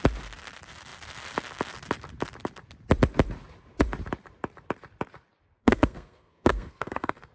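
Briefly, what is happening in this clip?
A 56-shot, 1.2-inch fireworks cake firing.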